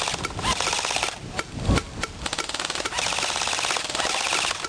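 Airsoft guns firing in rapid full-auto bursts, a fast rattle of shots that breaks off for a moment about a second in and then resumes. A single dull thump, the loudest sound, comes about two seconds in.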